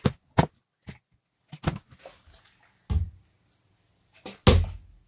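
Irregular light knocks and taps of plastic bottles being handled and set down on a wooden board, with a heavier thump about four and a half seconds in, the loudest of them.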